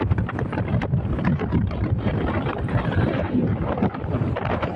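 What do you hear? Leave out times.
Wind buffeting the microphone of a moving motorcycle, a steady rushing noise over the engine and road.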